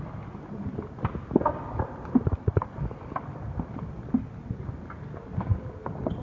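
Irregular footsteps and small knocks of performers moving and shifting on a wooden stage, the densest cluster about one to three seconds in.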